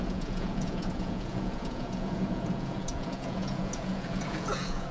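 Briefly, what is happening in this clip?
Auto-rickshaw (CNG three-wheeler) engine running steadily as it drives along, heard from inside the passenger cabin.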